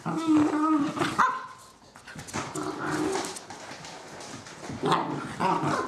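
Two four-month-old cocker spaniel puppies play-fighting, barking on and off, with a lull about one and a half seconds in.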